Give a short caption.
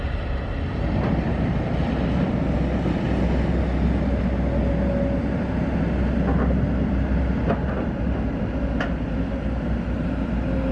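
Diesel engines of a Hino Dutro dump truck and a Kobelco SK200 excavator running steadily as the truck is driven and loaded with soil.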